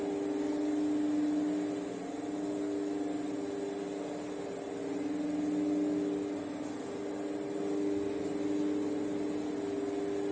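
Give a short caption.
Steady mechanical hum of two held low tones that slowly swell and fade, with a faint steady high whine above them.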